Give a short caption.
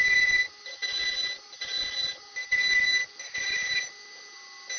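CNC router spindle running at 24,000 rpm with a steady high whine while a 3.17 mm two-flute upcut endmill mills holes in a polycarbonate sheet.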